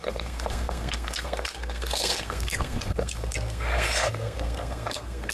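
Close-miked chewing of a warm flaky pastry with a soft mochi filling: a run of bites and short mouth clicks.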